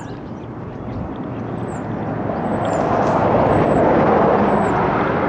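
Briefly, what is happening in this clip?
A vehicle passing by.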